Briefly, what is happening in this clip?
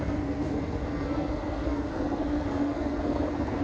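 Double-stack container train's well cars rolling past: a continuous rumble of steel wheels on rail with a steady droning hum.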